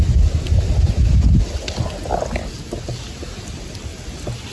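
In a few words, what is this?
dripping water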